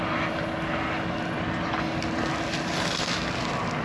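Engine running steadily in the background, a constant low hum over an even wash of noise that fades near the end, with a couple of faint clicks about two and three seconds in.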